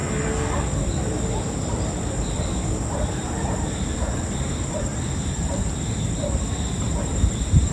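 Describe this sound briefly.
Dusk outdoor ambience: scattered bird chirps and calls over a steady high insect drone and a low rumble.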